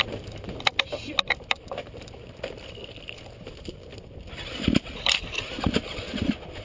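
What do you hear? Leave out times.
Dirt bike engine on a rocky single-track trail.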